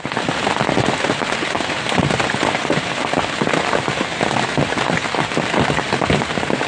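Steady rain falling on a lake, with many distinct drops striking close by; it starts abruptly about a third of half a second in.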